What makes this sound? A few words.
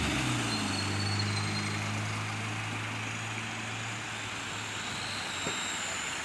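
ambulance siren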